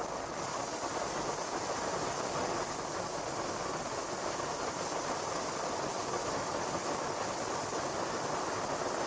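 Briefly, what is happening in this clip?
Torrential rain beating on a car's roof and windscreen, heard from inside the cabin while driving: a loud, steady hiss and patter with no let-up.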